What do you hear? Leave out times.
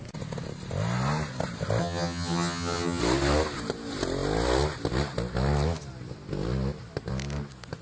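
Pre-65 trials motorcycle engine revving in repeated rising and falling surges.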